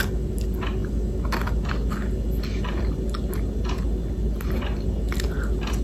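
A person biting into and chewing a piece of a baked homemade dog biscuit, with faint, irregular crunches about three a second.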